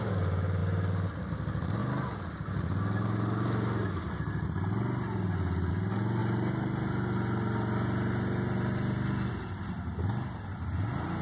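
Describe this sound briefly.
Four-wheeler (ATV) engine revving: its pitch rises and falls several times as the throttle is opened and eased while the machine circles through the mud.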